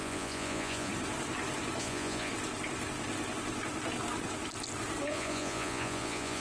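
Marinated fish pieces frying in hot oil in a pan: a faint, steady sizzle with scattered small pops and crackles.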